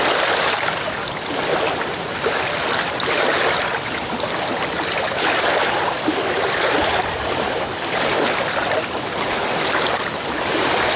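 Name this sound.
waves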